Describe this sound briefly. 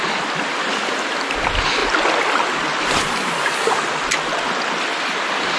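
Shallow river current rushing steadily over rocks and riffles, with a few faint sharp ticks.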